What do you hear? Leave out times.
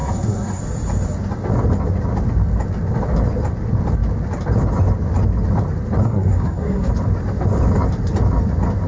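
Train running, heard in the driver's cab: a steady heavy rumble with wheel clatter.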